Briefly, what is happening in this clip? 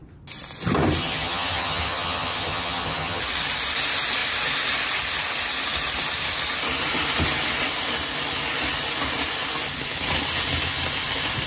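Meat and napa cabbage frying in a hot frying pan.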